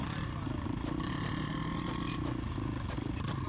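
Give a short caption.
Dirt bike engine running steadily while riding, its pitch and loudness holding fairly even throughout.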